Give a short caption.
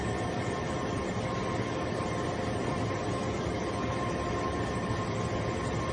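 Hydraulic metal-chip briquetting press running: a steady machine drone with a fixed whine.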